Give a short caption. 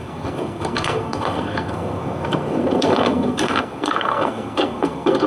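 Light, irregular clicks and ticks of a mower engine's air cleaner cover screws being turned loose by hand.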